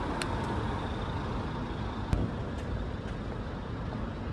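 Street ambience: a steady wash of road traffic noise, with a few sharp clicks and one louder knock a little under two and a half seconds in.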